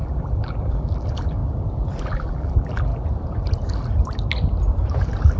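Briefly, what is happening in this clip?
Kayak paddle working calm water.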